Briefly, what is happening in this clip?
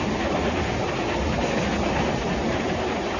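Passenger train running along the rails, its wheels clattering over the track, heard from beside the coach as it passes through rock tunnels.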